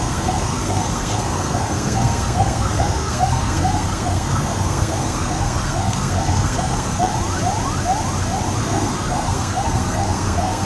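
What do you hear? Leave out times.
Siren yelping.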